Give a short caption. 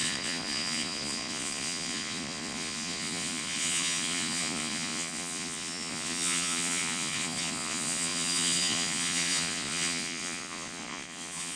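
Passenger train carriages rolling past, wheel and rail noise swelling and fading as each set of wheels goes by, with short high-pitched wheel squeals now and then.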